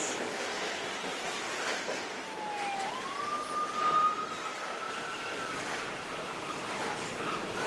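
Double-stack intermodal container cars rolling past below, a steady rumble with faint clicking of the wheels. From about one and a half to five and a half seconds in, a thin high squeal wavers in pitch: it dips, jumps up, then slowly rises. This is typical of wheel flanges squealing.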